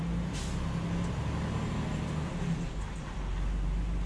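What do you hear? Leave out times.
Freightliner Cascadia semi truck's diesel engine and road noise heard from inside the cab while cruising, a steady low drone whose note comes and goes.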